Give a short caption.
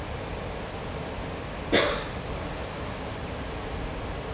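Kawasaki-built light rail car running, heard from on board as a steady low rumble.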